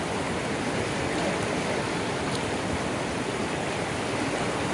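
Steady rushing of a swollen river's flowing water.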